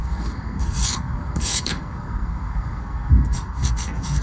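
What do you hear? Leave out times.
Yellow wooden pencil scratching across drawing paper in short, irregular sketching strokes with brief pauses.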